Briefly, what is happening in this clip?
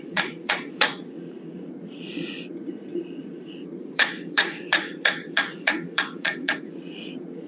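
Hand hammer striking a round eye punch into a red-hot steel bear head.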